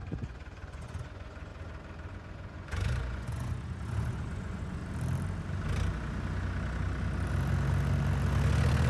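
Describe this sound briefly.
Powertrac tractor's diesel engine revving hard under load as the tractor strains in deep mud.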